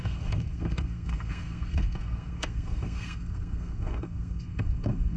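Small fishing boat's engine running steadily at idle, with scattered sharp clicks and knocks over it.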